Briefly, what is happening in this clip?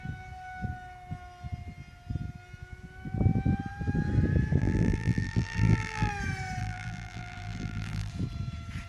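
Multiplex Funjet Ultra's electric motor and pusher propeller whining at high speed. The whine grows louder and rises in pitch.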